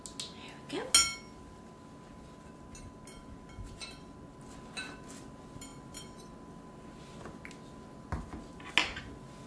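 A metal utensil clinking and scraping against a plate as a sandwich is put together. A sharp ringing clink comes about a second in, and another comes near the end.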